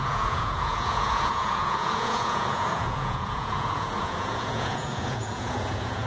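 Stunt cars driving fast around the show arena: a loud, steady mix of engine and tyre noise.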